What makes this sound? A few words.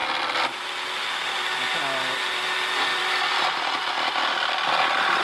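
jigsaw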